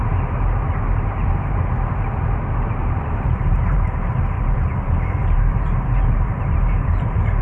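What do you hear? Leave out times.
Cone ventilation fans of an enclosed broiler house running with a steady drone, under the constant murmur of a large flock of three-week-old broiler chickens.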